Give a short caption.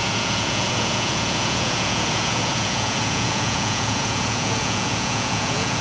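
Steady, loud drone of an idling vehicle engine that runs unbroken throughout.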